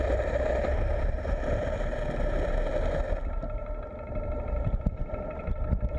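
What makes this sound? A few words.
boat engine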